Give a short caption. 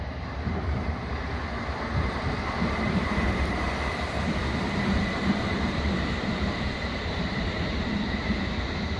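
London Underground S8-stock Metropolitan line train running into the platform and braking to a stop, with a steady low noise of wheels and motors.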